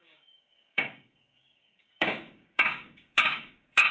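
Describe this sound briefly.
Hammer striking wooden roof framing to knock old boards loose: one blow.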